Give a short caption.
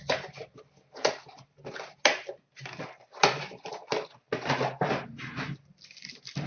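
Plastic-and-foil trading card pack wrappers and packaging crinkling and rustling in irregular bursts as packs are handled and torn open.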